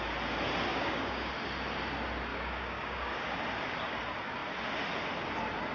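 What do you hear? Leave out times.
Ocean surf.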